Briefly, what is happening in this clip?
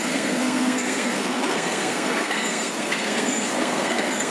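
Roll mesh welding machine for 1.5–3.5 mm wire running: a loud, steady mechanical noise.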